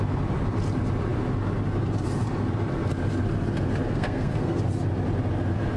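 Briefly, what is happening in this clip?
A car driving at highway speed, heard from inside the cabin: a steady low hum of engine and tyres on asphalt.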